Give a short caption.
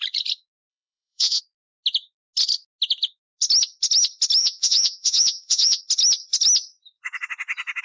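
Marsh warbler singing.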